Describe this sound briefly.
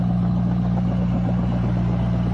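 Massey Ferguson 185 tractor's four-cylinder diesel engine running steadily while working a wet rice paddy.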